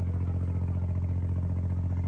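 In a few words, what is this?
boat engine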